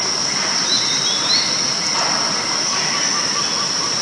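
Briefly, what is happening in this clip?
Steady high-pitched insect drone with scattered short bird chirps.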